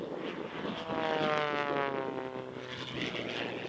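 A propeller-driven airplane passing by, loudest between one and two seconds in, its engine note sliding down in pitch as it goes past.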